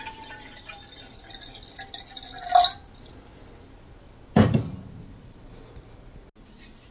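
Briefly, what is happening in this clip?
Water poured from a glass jug into a ceramic teapot.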